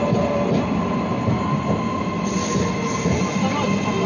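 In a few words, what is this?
electric train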